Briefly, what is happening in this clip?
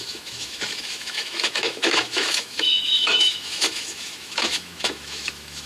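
Scattered clicks, knocks and light rattles of a plastic wheel arch liner being pushed back into the wheel well and its fasteners pressed home.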